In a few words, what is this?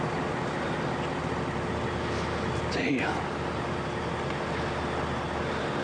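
vehicle engine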